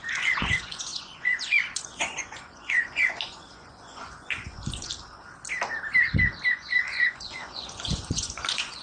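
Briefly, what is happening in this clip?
Young domestic ducklings peeping in quick runs of short, high chirps, several birds at once, with a few dull knocks now and then.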